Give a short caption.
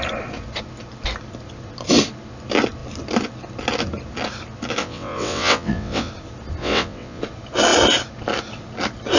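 Close-up eating of instant ramen: several loud slurps of noodles and broth.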